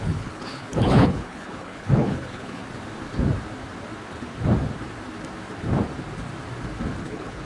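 Soft rustles and low rubbing thumps of a crocheted cotton mat and yarn being handled while a yarn tail is worked through the stitches with a crochet hook: five or six short bursts, roughly a second apart.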